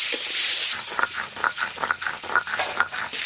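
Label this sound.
frying pan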